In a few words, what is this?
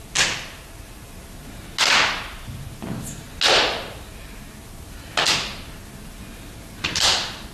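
percussive hit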